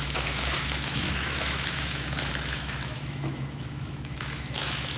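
Baby monkey eating noodles: faint, scattered soft clicks and rustles over a low steady hum.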